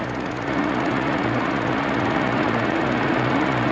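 Steady low electrical hum with a faint even hiss, the background noise of the narration recording. The 8mm film itself carries no sound.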